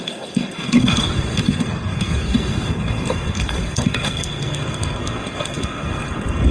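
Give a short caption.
Handling sounds as wire is twisted with pliers to close up a whole raw lamb on a wooden spit: a few sharp clicks and taps over a low, steady rumble.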